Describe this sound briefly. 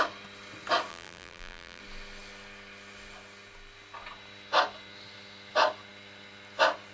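Sound-decoder steam exhaust chuffs of an HO-scale Pennsylvania Railroad 0-6-0 switcher, played through the model's small speaker over a steady hum.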